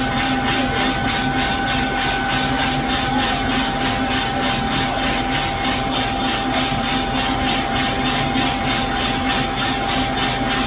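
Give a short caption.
Loring 15k Falcon coffee roaster running mid-roast.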